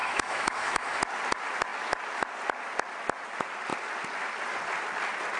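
Audience applause that starts suddenly, with one person's close, sharp hand claps, about three a second, standing out over it; the close claps stop a little over four seconds in and the applause eases off near the end.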